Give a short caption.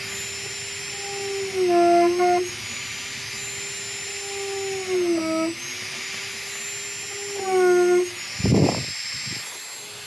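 Dremel rotary tool running at high speed, drilling holes in baked polymer clay pieces.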